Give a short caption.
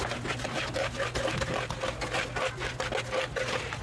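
Small metal trowel scraping and tapping against a plastic cup as wet cement is scraped out into a plastic bucket, a run of irregular clicks and scrapes over a low steady hum.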